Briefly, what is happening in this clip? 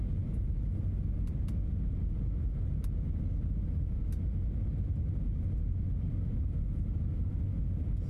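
Steady low cabin rumble inside an Airbus A320 on approach, from the engines and the airflow over the wing with its flaps extended. A faint steady hum and a few light clicks sit on top.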